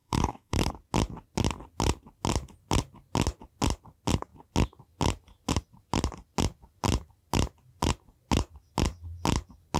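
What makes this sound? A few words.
plastic case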